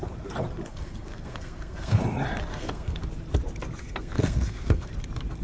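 Scattered light clicks and knocks from a mud crab and gear being handled on a boat deck, over a steady low rumble of wind on the microphone.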